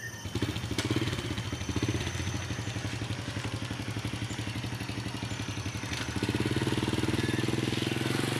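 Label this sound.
motorcycle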